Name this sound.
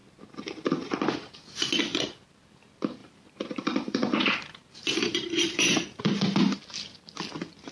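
plastic bottle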